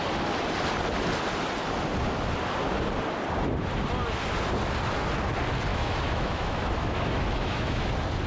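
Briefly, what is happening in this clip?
River rapids at high water rushing and churning around a raft, a steady dense roar, with wind buffeting the camera microphone.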